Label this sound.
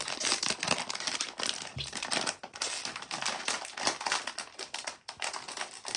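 plastic bag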